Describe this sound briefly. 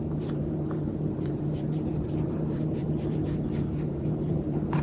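A steady low electrical or appliance hum, with faint scattered taps and soft rustles of hands rolling masa dough into balls on a wooden cutting board.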